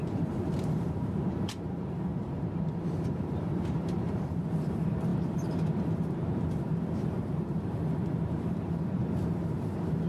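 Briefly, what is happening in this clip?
Steady cabin noise of an Airbus A350-900 in cruise: the even low rumble of its jet engines and the airflow along the fuselage, heard from an economy seat, with a few faint clicks.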